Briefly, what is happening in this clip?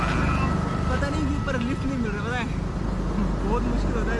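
Steady low rumble of road traffic and wind at a roadside, with a voice rising and falling in pitch over it.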